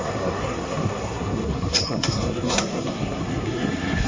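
Open-sided tourist shuttle rolling along a road: a steady rumble of tyres, body and wind, with a few sharp rattles or knocks about two seconds in.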